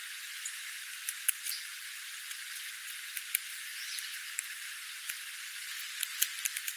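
Scrub jay pecking at seeds on a concrete edging: scattered sharp taps, with a quick run of them late on, over a steady high hiss.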